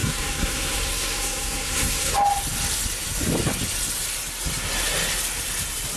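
Pannier tank steam locomotive L.94 moving slowly with its coaches, steam hissing over a low rumble. About two seconds in there is a brief, sharp, loud sound with a short tone in it.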